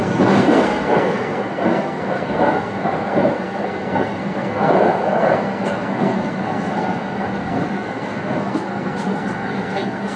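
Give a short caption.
Marine Liner electric train running at speed over the Seto-Ohashi Bridge's steel truss deck, heard from the front cab: a steady rumble of wheels on rail with a constant low hum and a scatter of clacks.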